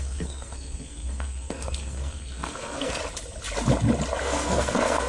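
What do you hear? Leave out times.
Water sloshing and trickling around a person wading chest-deep in a river and groping along the bottom by hand for river shells.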